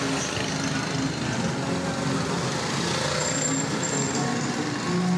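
Busy city street traffic: motorbike and vehicle engines running, a steady, loud din.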